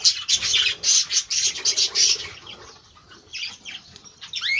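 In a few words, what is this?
budgerigar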